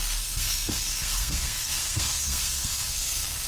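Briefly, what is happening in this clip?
Spatula stirring sprouted moong through a sizzling masala paste in a frying pan: a steady frying sizzle with frequent soft, irregular scrapes and knocks of the spatula against the pan.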